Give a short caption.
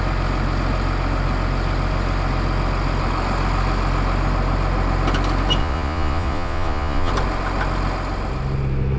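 Case IH 240 tractor's diesel engine idling steadily.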